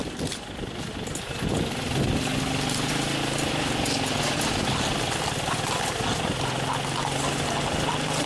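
A horse's shod hooves clip-clopping on the pavement against a steady idling engine hum that sets in about one and a half seconds in, with crowd voices mixed in.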